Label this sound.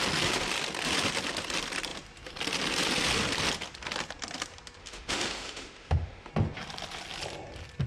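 plastic bag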